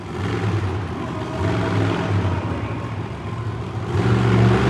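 Monster truck engine revving in surges while the truck balances on its nose, rising three times, with the loudest and longest surge about four seconds in.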